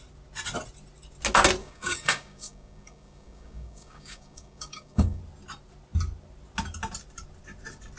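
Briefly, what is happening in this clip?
Metal parts of a knife-sharpening jig being handled and adjusted: scattered light clicks and taps.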